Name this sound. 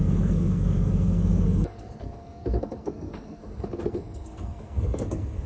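boat engine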